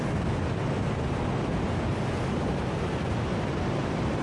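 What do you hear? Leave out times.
Ocean surf breaking on a beach, a steady rush of noise mixed with wind on the microphone.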